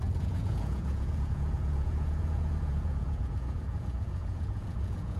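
A Piper light aircraft's piston engine and propeller, just started and running steadily at low power, heard from inside the cockpit.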